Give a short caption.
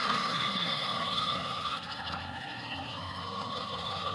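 A small motor whining steadily.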